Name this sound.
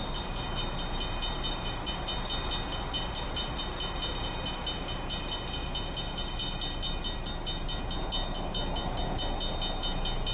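train horn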